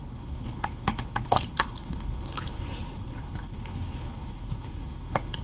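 Water being poured from a glass measuring cup into a small plastic tank of water: a faint trickle and drips, with a few light clicks, most of them in the first half.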